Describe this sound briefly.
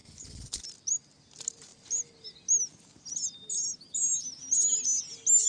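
House sparrows chirping.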